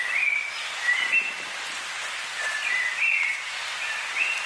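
A songbird singing four short phrases of clear notes that step up and down in pitch, over a steady hiss.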